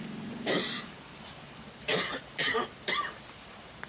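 A man coughing: a low hum runs into a first cough about half a second in, then three coughs in quick succession and one more near the end.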